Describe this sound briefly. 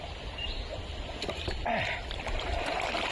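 Splashing and squelching in thick wet mud and shallow water as hands work through it and a tray of catfish is pushed along, with many short wet slaps.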